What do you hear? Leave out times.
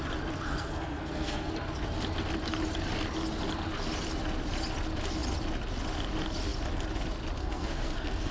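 A fixed-gear bicycle rolling over brick pavers: steady tyre and drivetrain rumble with many small rattling clicks, under heavy wind noise on the bike-mounted camera's microphone.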